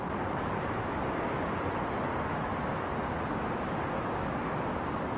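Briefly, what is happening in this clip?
Wind rushing steadily over a handheld camera's microphone at the top of a high-rise spire.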